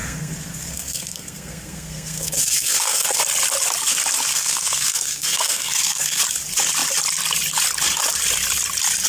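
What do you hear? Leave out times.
A grainy bajri (coarse sand and gravel) block crumbled by hand into a tub of water: gritty crackling and many small clicks as grains break off, with streams of sand trickling and splashing into the water.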